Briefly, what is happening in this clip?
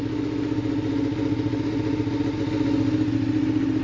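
Cold start-up of a 2016 Ducati 959 Panigale's Superquadro V-twin through an Austin Racing exhaust.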